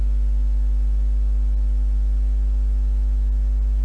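A steady low electrical hum with fainter evenly spaced overtones above it. No frying sizzle is heard.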